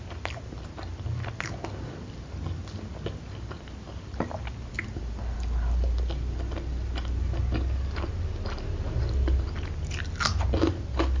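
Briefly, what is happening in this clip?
Close-miked chewing and mouth sounds of a person eating rice and greens with her fingers.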